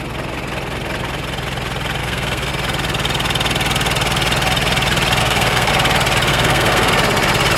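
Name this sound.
car engine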